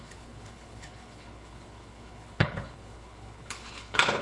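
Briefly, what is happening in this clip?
Metal clinks and knocks of hand tools and loose internal parts against a TH350 transmission case while a stuck part is worked out of it by hand. The knocks are scattered single clinks.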